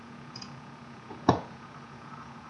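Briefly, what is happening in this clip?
A few faint computer mouse clicks over quiet room tone.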